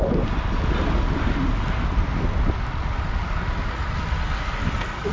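Wind buffeting the microphone of a riding cyclist's camera, a steady rushing rumble that is strongest in the low end.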